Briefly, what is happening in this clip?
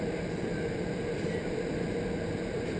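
Vertical wind tunnel for indoor skydiving running at flying speed: a steady rush of air through the flight chamber with a low, even hum from the fans beneath it.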